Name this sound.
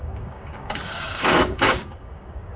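ratchet wrench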